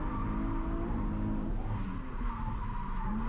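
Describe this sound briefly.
Nissan 350Z engine revving up and down while drifting, with tyres squealing through the slides, heard from inside the cabin.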